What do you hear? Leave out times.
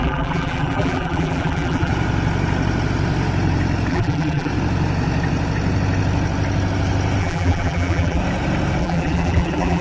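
Homemade logging truck's diesel engine running steadily at low revs as the loaded truck creeps down a steep dirt slope.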